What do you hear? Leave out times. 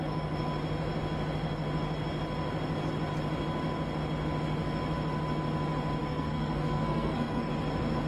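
Diesel-electric locomotive moving slowly, hauling track-maintenance machines: a steady engine hum with a high, even whine over it, growing gradually louder as it draws near.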